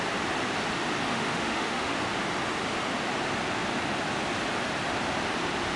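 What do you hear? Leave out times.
Waterfall: a steady, even rush of water spilling in small cascades over flat rock ledges.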